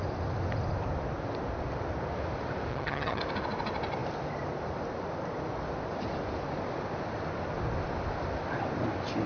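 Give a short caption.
Wild turkey gobblers gobbling.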